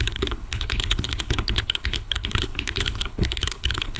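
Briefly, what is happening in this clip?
Fast typing on a 60% mechanical keyboard built from a b.face PCB in an acrylic case, with lubed 55g Gateron Clear linear switches and GMK keycaps.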